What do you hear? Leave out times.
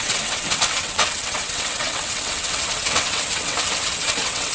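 Rock-crushing plant running: crusher and conveyors grinding stone, a continuous loud rattling and clattering din.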